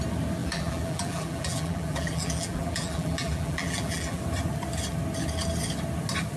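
Chopped garlic and hot pepper flakes sizzling in olive oil in a stainless steel skillet. A metal spoon stirs them, scraping and clicking against the pan again and again. The garlic is frying to golden brown.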